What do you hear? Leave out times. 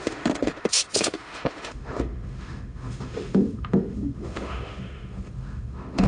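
Sharp metallic knocks and taps of riveting tools on an aluminium aircraft wing spar.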